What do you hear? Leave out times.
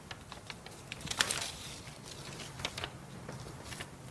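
Release liner being peeled off mastic sealant tape on a metal roof panel: faint, irregular crinkling and tearing with scattered small crackles.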